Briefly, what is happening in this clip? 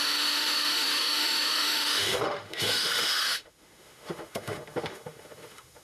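Cordless drill driving a 1 1/4-inch hole saw through the plastic bottom of a barrel.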